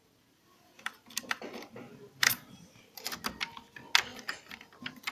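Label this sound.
printer mechanism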